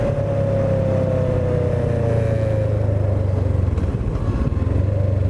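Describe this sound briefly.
Kawasaki ER-6n's parallel-twin engine running at road speed under wind rush.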